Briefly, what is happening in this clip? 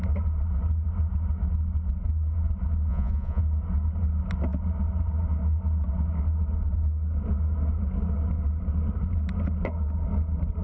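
Wind buffeting and road rumble on a camera mounted on a racing bicycle rolling at speed, a loud steady low rumble.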